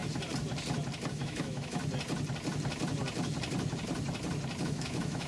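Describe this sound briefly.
Small steam launch engine running steadily, its crank, valve gear and engine-driven pump plunger making a fast, even mechanical clicking over a steady low hum.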